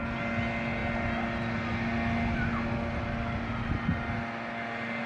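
A motor running steadily, a low rumble under a constant hum, with a brief knock a little past three and a half seconds in.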